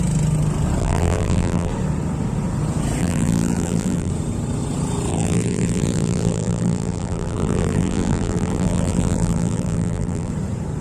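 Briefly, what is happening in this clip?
Motorcycle out on the road, its engine running under steady road and wind noise.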